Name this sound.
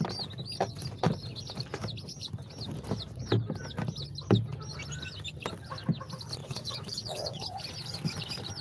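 chick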